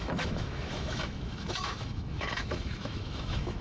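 Fishing gear being handled and loaded into a hatchback's boot: a handful of separate knocks and clatters, over a steady low rumble of wind on the microphone.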